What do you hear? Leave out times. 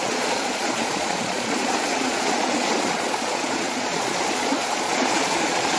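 Fast-flowing floodwater rushing through a narrow gap into a flooded street, a steady loud rush of water.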